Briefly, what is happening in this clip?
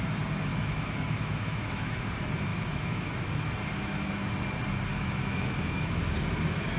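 Steady low hum with a constant hiss, unchanging throughout.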